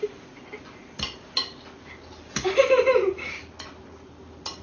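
A few sharp taps against a glass mixing bowl as a raw egg is knocked on it to crack it open, with a short voice sound about halfway through.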